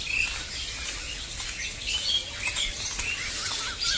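Several wild birds chirping and calling faintly, short scattered chirps with a wavy warbling trill near the end.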